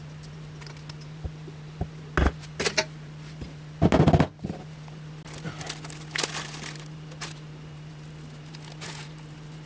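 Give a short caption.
Metal bakeware clattering on a countertop: two sharp knocks.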